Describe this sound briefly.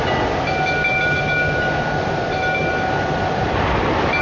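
Several steady, chime-like tones held at fixed pitches, cutting in and out over a low hum.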